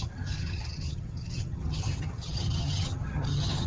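A double-edge safety razor blade, a Gillette Heritage, scraping through beard stubble under shaving cream in several faint strokes. This is a cross-grain pass.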